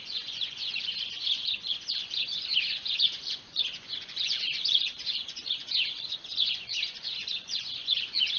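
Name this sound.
birds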